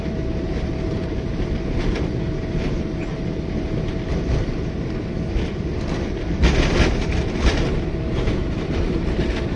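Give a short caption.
Airliner cabin noise as the jet engines spool up for take-off.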